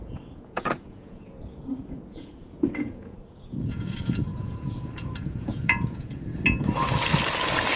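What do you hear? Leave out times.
Sliced carrots and diced peppers sizzling in hot oil in a large steel pan, with a metal utensil clicking and scraping against the pan as they are stirred. After a quiet start with a few knocks.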